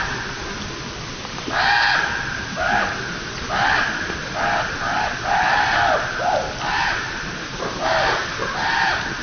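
Crows cawing repeatedly: about a dozen short, harsh caws, coming every half second to a second, some overlapping, with the loudest at the start and about one and a half seconds in.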